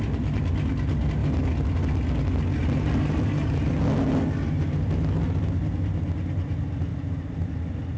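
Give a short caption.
A vehicle's engine running steadily close to the microphone, with a rushing noise over it as it moves along.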